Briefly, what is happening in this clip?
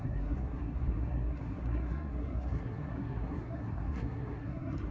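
Outdoor market background: a steady low rumble with a faint hum, with indistinct voices underneath.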